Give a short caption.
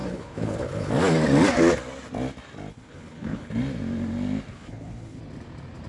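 Enduro dirt bike engines revving and easing off as several bikes pass in turn, pitch rising and falling.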